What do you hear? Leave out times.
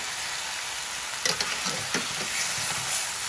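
Seasoned chicken pieces sizzling as they brown in hot oil in a stainless steel sauté pan, with scattered clinks and scrapes of a utensil turning them against the pan.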